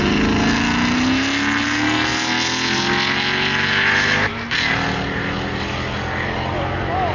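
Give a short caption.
A modified supercharged Dodge Challenger Hellcat and a McLaren 720S racing flat out from a roll.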